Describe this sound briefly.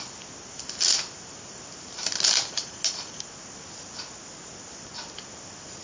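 Scattered faint clicks and taps from latex-gloved hands and a paintbrush handling a small painted elephant figurine.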